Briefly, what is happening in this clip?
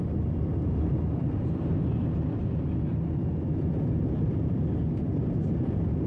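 Jet airliner cabin noise at a window seat during the takeoff roll, liftoff and initial climb: the engines and rushing air make a loud, steady roar that is strongest in the bass.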